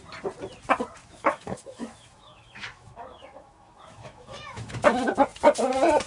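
Shamo rooster clucking in short calls, with a louder run of clucking about four and a half seconds in.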